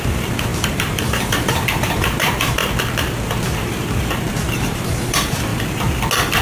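A metal utensil stirring a sticky honey-soy glaze in a stainless steel bowl, ticking lightly and unevenly against the bowl, with a few louder clinks near the end.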